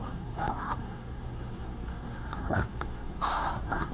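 Large paper picture book being shut and handled on a desk: a few light paper taps, one sharp thump nearly three seconds in as the book closes, then a brief papery rustle.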